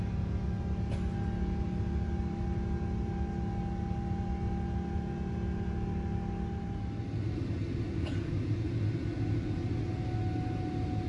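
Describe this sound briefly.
Boeing 777-200LR's GE90 turbofan engines at takeoff power, heard from inside the cabin through the takeoff and climb-out: a loud steady rumble with a few steady whining tones that shift pitch several times.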